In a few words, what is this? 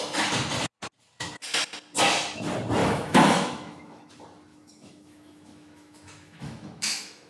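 call noise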